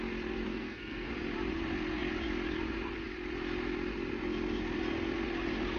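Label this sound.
background hum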